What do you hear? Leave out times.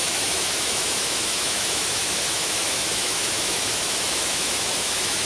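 Waterfall with a heavy flow: a steady rush of falling water.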